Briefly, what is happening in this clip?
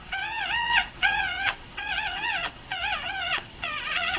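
Three-day-old Rat Terrier–Chihuahua cross puppies crying while they nurse.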